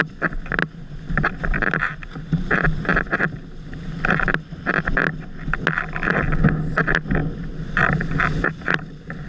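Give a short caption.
Windsurf board planing fast over choppy water: steady rushing and spraying with many irregular short slaps and knocks as the board hits the chop, and wind buffeting the rig-mounted camera's microphone.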